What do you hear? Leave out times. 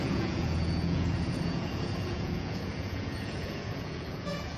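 Steady street background noise: traffic and indistinct voices.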